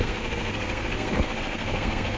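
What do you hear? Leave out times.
A 26 ft yacht's engine running steadily under way, with a few knocks.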